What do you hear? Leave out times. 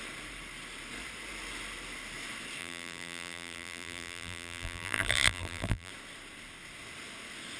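Motocross bike ridden on a dirt track heard from a helmet camera: engine noise mixed with rushing air on the microphone.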